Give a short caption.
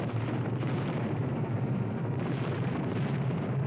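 A series of explosions, about six, over a steady low engine rumble: an air attack, with bombs bursting around a moving truck.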